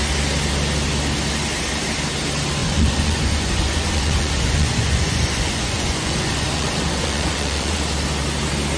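Factory floor machinery noise: a steady hiss with a low hum underneath, and a sharp knock about three seconds in followed by a few smaller knocks.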